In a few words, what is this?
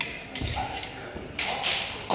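fencing foils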